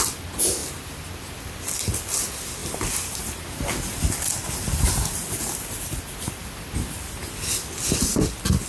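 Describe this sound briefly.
Cotton T-shirts being handled and spread flat on a table: soft, intermittent fabric rustles and light scuffs.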